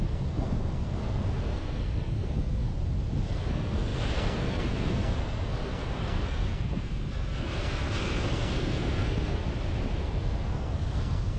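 Ocean surf breaking and washing up the beach, with wind rumbling steadily on the microphone. The wash of the waves swells twice, about three and a half seconds in and again about seven and a half seconds in.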